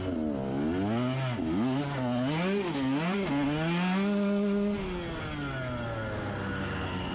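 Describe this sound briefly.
Dirt bike engine heard up close from the rider's position, revving up and down constantly as it is ridden hard over rough cross-country terrain.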